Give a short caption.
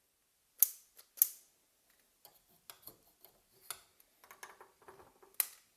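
Metal clanks and sharp clicks as a small saucepan is set on a gas range's cast-iron grate and the burner is turned on and lit.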